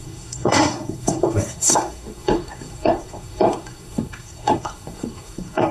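Wooden spoon stirring poppy petals and water in a glass jar, knocking against the glass about twice a second. The first knock, about half a second in, is the loudest and rings briefly, and the knocks grow fainter toward the end.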